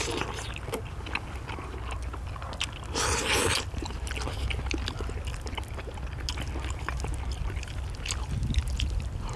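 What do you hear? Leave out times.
Several people chewing chewy rice cakes in thick black bean sauce.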